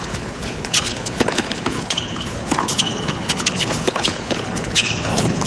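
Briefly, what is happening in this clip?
Tennis rally on a hard court.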